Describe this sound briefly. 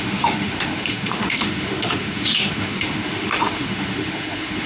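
Water splashing and plopping at an aquarium's surface as batfish snatch food from a hand: several short splashes.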